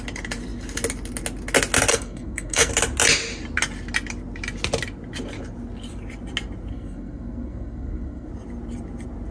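A plastic toy knife cutting a velcro-joined toy strawberry apart. There are sharp plastic clicks and taps, the loudest a brief velcro rip about three seconds in, then a few lighter taps before it falls quiet.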